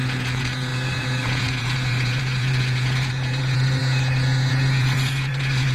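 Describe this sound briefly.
HobbyKing Swamp Dawg RC airboat's electric motor and propeller running steadily at part throttle, a droning hum with a high whine over it, picked up close by the onboard camera.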